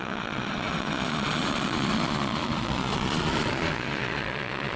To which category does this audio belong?
Soundscapes > Urban